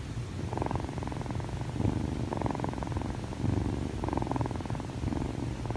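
A drowsy young Ragdoll kitten purring close up. The purr comes in four swells of about a second each, one every second and a half to two seconds.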